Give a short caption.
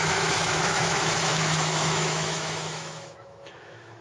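Walk-behind flail mower running steadily as its flail rotor cuts through tall grass: a loud, even engine-and-rotor noise with a constant low hum.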